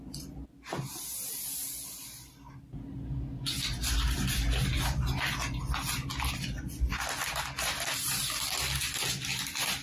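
Thin wrapping paper crinkling and rustling as it is handled, a dense crackle lasting several seconds and stopping near the end. It follows a brief steady hiss about a second in.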